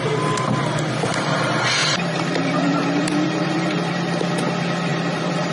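Steady low electric hum with scattered light clicks of a steel setting tool against a gold piece and its diamonds; the sharpest click comes right at the start.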